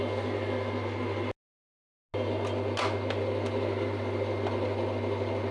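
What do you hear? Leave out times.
A steady appliance hum with a few sharp clicks and taps of plastic food containers being handled and set down on a stone counter.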